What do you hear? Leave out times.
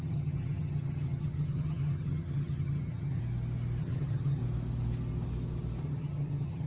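2012 Ford Fusion's engine idling with a steady low hum.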